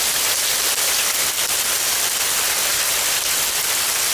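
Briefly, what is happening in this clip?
Steady rain: a dense, even hiss of falling rain with fine ticks of individual drops.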